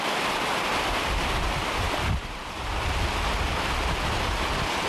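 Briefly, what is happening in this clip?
Small hill stream rushing over rocks and little cascades, a steady rush of water, with wind buffeting the microphone now and then.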